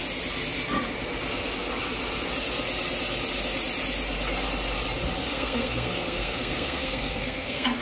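Steady hissing noise, then near the end a quick run of sharp knocks, about four to five a second, each with a short low ring.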